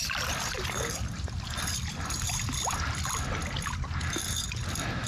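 Shallow water sloshing and lightly splashing as a hooked snook is played in close to a wading angler, with small trickling, bubbly drips. A steady low rumble runs underneath.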